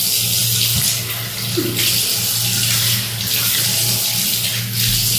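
Tap water running into a sink while a face is splashed and washed with it by hand, the rush of water swelling and easing in surges. A steady low hum runs underneath.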